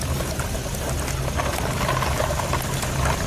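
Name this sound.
truck engine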